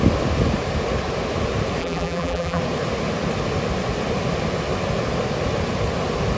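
Steady rush of river water, with wind buffeting the microphone in uneven low gusts.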